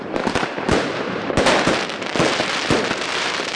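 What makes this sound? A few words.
fireworks cake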